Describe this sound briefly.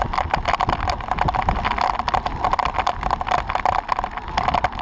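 Steady rushing wind and road noise from a road bicycle's handlebar camera riding at sprint speed, with a fast, constant clicking rattle throughout.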